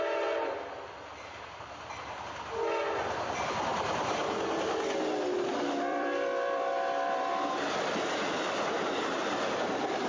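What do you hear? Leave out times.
Amtrak Downeaster passenger train led by a GE P42DC locomotive approaching and passing at speed.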